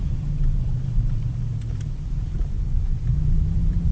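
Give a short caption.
Car engine running, heard from inside the cabin as a steady low drone while the car moves slowly.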